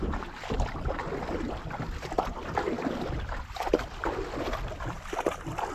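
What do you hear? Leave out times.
Wind and water lapping around a small aluminium boat, with scattered small knocks.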